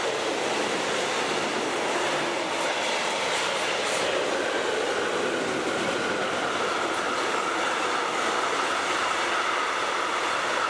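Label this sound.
freight train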